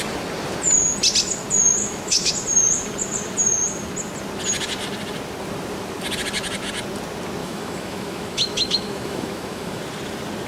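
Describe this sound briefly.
Small forest songbirds calling.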